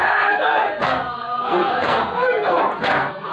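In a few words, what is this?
chest beating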